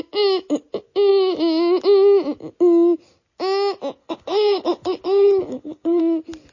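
A high-pitched voice making wordless vocal sounds: a run of short held 'ooh'-like notes at a fairly steady pitch, each bending at its start and end, with brief gaps between them.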